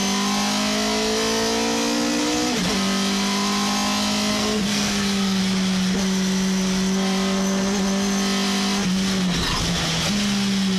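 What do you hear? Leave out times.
Racing pickup truck's engine under hard acceleration, heard from inside the cab.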